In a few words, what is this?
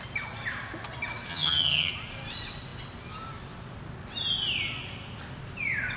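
animal calls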